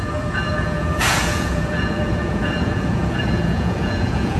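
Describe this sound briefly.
A train running through the station.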